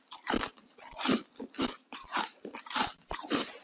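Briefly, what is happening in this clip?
Close-miked biting and chewing of a hard piece of coloured ice: sharp, cracking crunches in quick clusters, with brief pauses between bites.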